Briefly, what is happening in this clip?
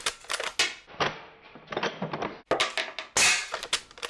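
A quick series of sharp cracks and metallic clacks from a Umarex Legends Cowboy lever-action CO2 BB rifle being fired and its lever worked between shots.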